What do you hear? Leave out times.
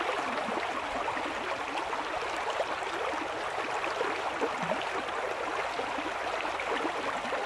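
Shallow stream rushing in small rapids over rock ledges and stones: a steady, even rush of water.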